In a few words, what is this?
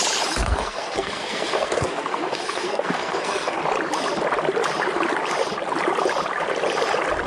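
river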